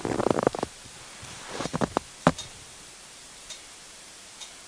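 Footsteps crunching in fresh snow: a few short, crisp crunches in the first two and a half seconds.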